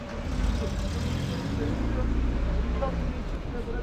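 Road traffic going by on the street, a steady rumble and tyre hiss that swells about a second in, with faint voices in the background.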